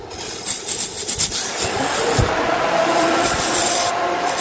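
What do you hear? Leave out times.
Wood lathe spinning with a steady hum while a hand-held turning chisel cuts into the wood, giving rough, uneven scraping and rasping with frequent short catches.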